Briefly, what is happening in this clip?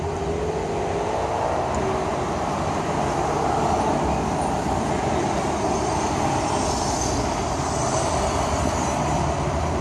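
Heavy street traffic running steadily.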